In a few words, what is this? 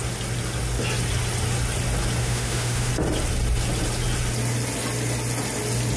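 water tap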